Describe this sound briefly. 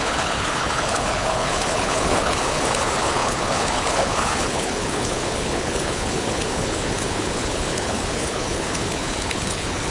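Tracked armoured fighting vehicle running, a steady noisy drone of engine and tracks with a faint higher whine that shifts several times.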